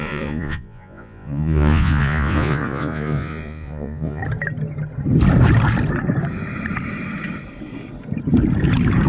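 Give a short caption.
Scuba diver breathing through a regulator underwater.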